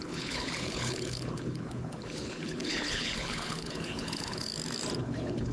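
Spinning reel ticking and whirring softly as a hooked fish is fought and line is worked on the reel.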